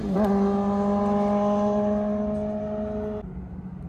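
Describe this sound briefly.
A vehicle's engine droning steadily.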